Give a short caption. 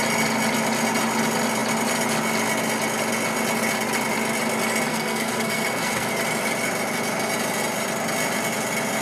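Lathe running with its headstock cover off, spindle shafts and meshing gears turning. It makes a steady mechanical whirr with a constant high whine.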